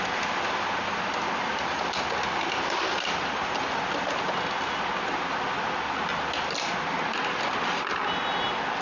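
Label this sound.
printer parts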